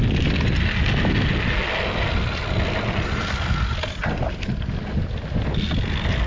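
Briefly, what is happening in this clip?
Wind buffeting the microphone of a camera carried on a moving bicycle, a steady low rumble with gusts.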